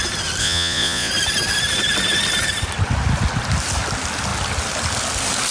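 Redcat Everest-10 RC rock crawler's electric motor and gears whining steadily as it drives, cutting off about two and a half seconds in. A short low rumble follows, with a sharp click near the end.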